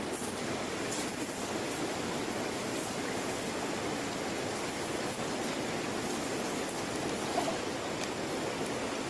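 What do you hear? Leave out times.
Swift, shallow river water rushing steadily over rocks, with a few brief clicks along the way.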